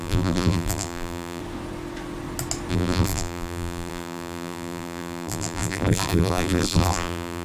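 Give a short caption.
Computer keyboard keys and mouse buttons clicking at an irregular pace, single clicks and short runs, over a steady hum.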